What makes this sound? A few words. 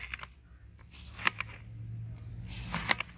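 knife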